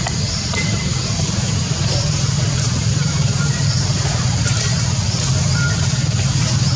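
Steady low rumble with a faint high hiss above it and a few sharp clicks scattered through.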